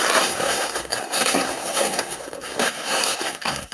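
Inflated pink 260 latex modelling balloon being twisted and locked into bubbles by hand, the latex rubbing against itself and the fingers in a steady run of rubbing and crinkling noise with a few sharper clicks.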